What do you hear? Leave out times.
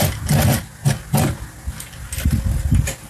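Juki sewing machine stitching in short runs, starting and stopping as binding tape is fed under the foot.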